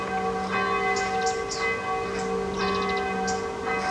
Soundscapes > Other
AMB-Morning,Birds,ChurchBell-2025-08-02 07.31.28
Morning ambience with Church bell recorded in Ruille Sur Loir, France. Recorded on iPhone 14 pro internal microphone.